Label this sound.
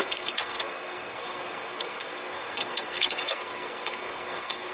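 soldering handling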